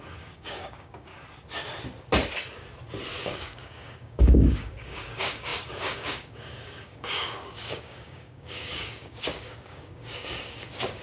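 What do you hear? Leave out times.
A man breathing hard with short, sharp breaths during kettlebell swings and floor exercise.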